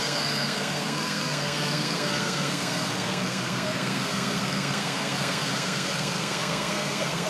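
A pack of 60cc two-stroke racing karts running at speed: a steady, dense buzz of several small engines.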